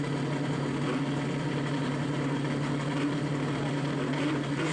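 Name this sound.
race car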